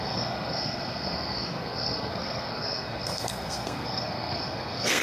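Crickets chirping in a steady, even rhythm, about two chirps a second, over a faint hiss. A couple of short clicks come about three seconds in.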